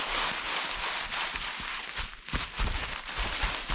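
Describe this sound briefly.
Footsteps of a trail runner on a dirt path, with rustling and handling noise on the camera.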